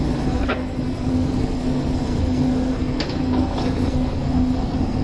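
Steady machinery drone with a constant hum and a low rumble, typical of a ship's machinery space, with a few faint clicks about half a second in and around three to three and a half seconds in.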